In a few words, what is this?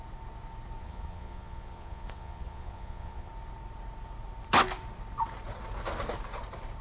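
air rifle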